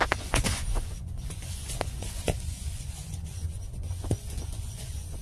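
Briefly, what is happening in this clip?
Light rustling and scattered clicks of leaves and stems brushing against a handheld phone, over a steady low rumble.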